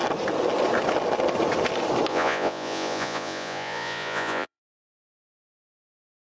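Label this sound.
skateboard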